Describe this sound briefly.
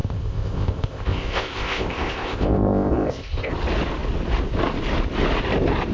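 Wind rushing over the microphone of a camera riding down a ski slope, mixed with the scrape of a snowboard's edges on packed snow, rising and falling as the rider turns.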